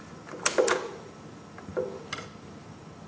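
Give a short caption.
Magazine release of an MKb 42H rifle pressed and its 30-round magazine pulled out of the magazine well: a handful of sharp metallic clicks and clacks.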